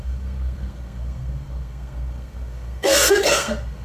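A person coughing: two quick coughs close together about three seconds in, over a low steady room hum.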